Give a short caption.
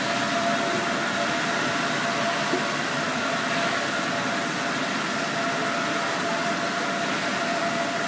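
Gold-concentrating shaking tables running: a steady machine drone with a constant hum, over the hiss of water washing across the table decks.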